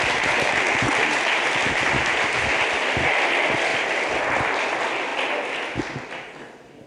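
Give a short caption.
Audience applauding in a large auditorium.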